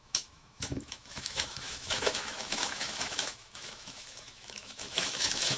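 Clear plastic shrink wrap being cut and peeled off a cardboard box and crumpled in the hands, with a dense crinkling and crackling. A sharp click comes about half a second in, and there is a short lull in the crinkling just after the middle.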